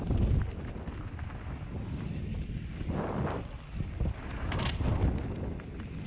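Wind buffeting a helmet-mounted microphone on a fast mountain-bike descent, over the rumble of tyres on a dirt trail, with brief hissier rushes about three and five seconds in.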